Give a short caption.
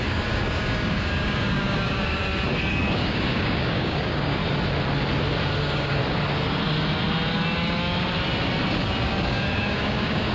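A vehicle engine running under a loud, steady rush of noise, with faint tones that slowly rise and fall in pitch.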